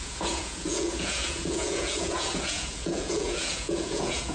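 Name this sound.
spoon stirring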